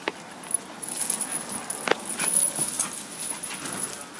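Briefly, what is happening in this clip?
Two dogs play-wrestling on loose dirt: paws scuffling and a metal tether chain jingling in irregular bursts.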